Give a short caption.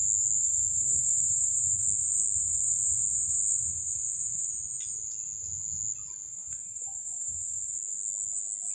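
A steady, high-pitched chorus of insects droning without a break.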